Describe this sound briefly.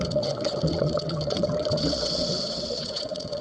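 Scuba diver breathing underwater through a regulator.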